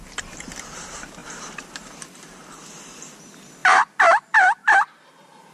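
Turkey yelping: four loud, short notes in quick succession, about three and a half seconds in.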